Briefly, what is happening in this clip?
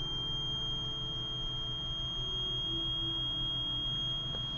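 High-pitched whine from a Royer-oscillator (Joule-thief) LED driver's nanoperm transformer cores.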